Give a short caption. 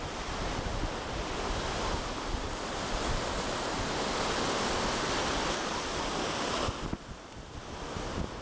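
Gulf surf breaking and washing up the beach, with heavy wind buffeting the microphone.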